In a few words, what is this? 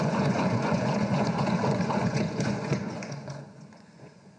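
desk thumping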